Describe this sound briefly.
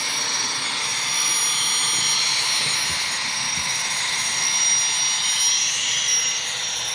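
Model gas turbine locomotive's sound system playing a steady jet-like turbine whine, its pitch wavering a little now and then.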